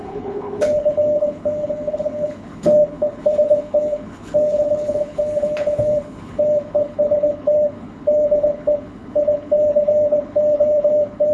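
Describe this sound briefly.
Transceiver's CW sidetone, a steady tone of about 600 Hz keyed on and off in short and long pieces like Morse code, while the transmitter drives the HF linear amplifier to about 1 kW output.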